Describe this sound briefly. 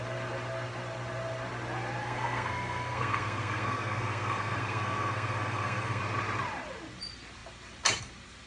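Stand mixer motor running steadily as its paddle beats a stiff hot water crust dough.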